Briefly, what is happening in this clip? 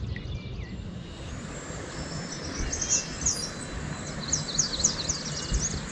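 Scattered bird chirps and calls over a steady low background rumble.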